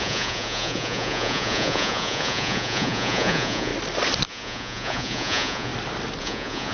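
Wind buffeting the microphone over the rush of seawater along the hull of a moving sailboat, with a faint steady low hum underneath. A single knock about four seconds in.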